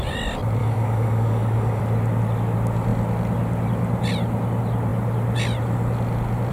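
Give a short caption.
A bird calling in a series of short calls.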